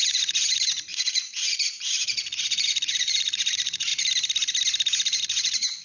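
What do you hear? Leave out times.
Pelatuk beras woodpeckers calling in a dense, continuous high-pitched chatter, played as a bird-trapping lure call.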